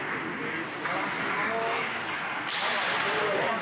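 Ice hockey game sounds in an indoor rink: skates on ice and players' and spectators' voices, with a sharp crack from the play about three quarters of the way in.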